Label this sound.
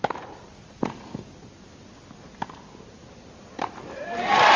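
tennis ball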